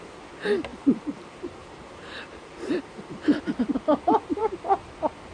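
A woman's breathy, hooting laughter in quick short bursts, then two sharp hand claps near the end.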